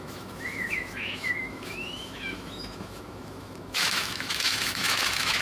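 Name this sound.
baking paper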